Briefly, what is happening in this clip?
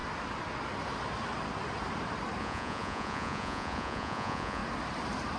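Steady city road traffic on a busy multi-lane street: a continuous wash of engine and tyre noise.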